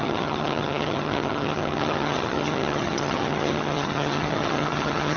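High-expansion foam generator running: a steady rushing of air and water with a faint low hum underneath, holding even throughout.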